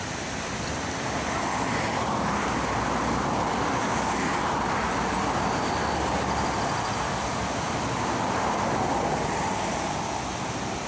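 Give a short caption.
Steady rush of river water pouring over a low dam.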